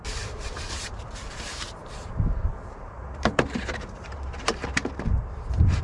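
Air filter element being handled and pushed into a tractor's air cleaner canister: a stretch of scraping and rubbing, then a series of sharp clicks and knocks as the filter meets the housing. The replacement filter is the wrong one and will not go into the housing.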